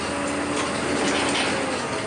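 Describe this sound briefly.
City bus heard from inside near the front.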